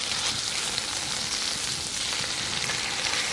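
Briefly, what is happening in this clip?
Butter and rendered bacon fat sizzling steadily in a hot stainless steel skillet around seared bacon-wrapped scallops.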